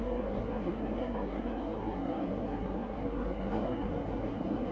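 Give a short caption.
Running sound inside a JR 209-0 series electric train's motor car, unrenewed MoHa 209-135: a steady rumble of wheels and traction equipment at an even speed.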